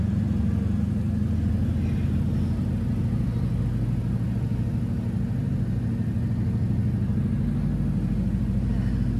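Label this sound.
airplane engine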